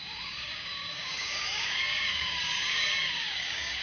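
Electric CADA micro-motors of a motorized LEGO Technic truck whining as they drive it, the pitch wavering up and down with the throttle and a little louder from about a second in.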